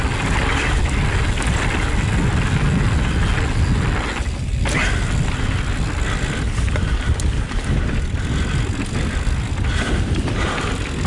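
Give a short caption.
Mountain bike descending a rough trail. Wind buffets the camera microphone in a steady low rumble, and frequent sharp clacks and rattles come from the bike as it hits roots and rocks.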